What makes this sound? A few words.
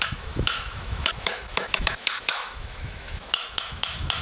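belt grinder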